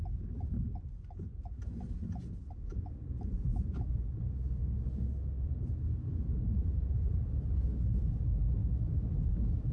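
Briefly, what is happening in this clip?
Inside a car's cabin on a wet road: a steady low rumble of engine and tyres on wet pavement.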